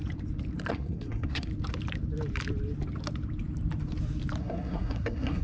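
Ambience aboard a small wooden fishing boat on calm water: a steady low rumble with many small, irregular clicks and knocks, and a faint distant voice briefly about two seconds in.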